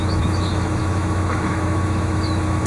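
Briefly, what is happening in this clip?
Peterbilt 330 rear-loader garbage truck's diesel engine running steadily at idle.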